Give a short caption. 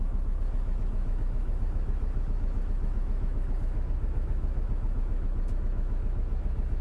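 A fishing boat's engine running steadily, with a fast, even low pulse.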